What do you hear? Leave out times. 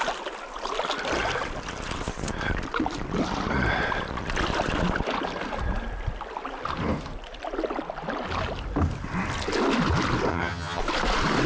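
Canoe paddle strokes dipping and pulling through a shallow, swift creek.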